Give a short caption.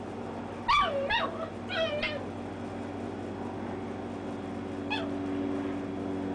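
Dachshund puppies play-fighting: short high-pitched yips, each dropping in pitch, come in quick clusters with gaps between, over a steady low drone.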